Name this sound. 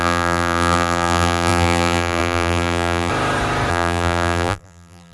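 generator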